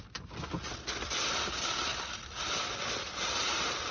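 Rustling and crinkling of something being handled in the car cabin, a steady scratchy rustle from about a second in, after a few light clicks.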